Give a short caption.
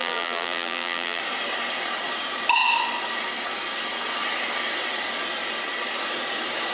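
Steam locomotive letting off steam out of sight.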